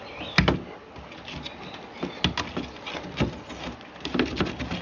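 Irregular plastic clicks, scrapes and a few sharper snaps as a screwdriver prises the clip-in louvred front grille off a plastic soffit vent outlet.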